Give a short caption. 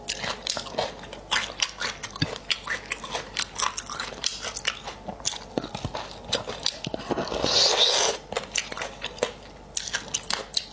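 Close-miked mouth sounds of eating beef bone marrow: quick, wet chewing clicks and smacks throughout.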